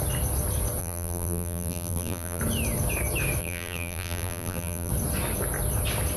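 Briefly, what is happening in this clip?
Steady high-pitched chorus of crickets, over a low steady rumble.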